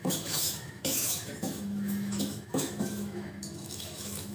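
A spoon scraping and knocking against a steel pot while stirring rice flour with hot water into a dough, in irregular strokes that come thicker in the first three seconds and thin out after.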